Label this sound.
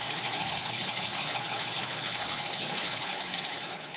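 metal lathe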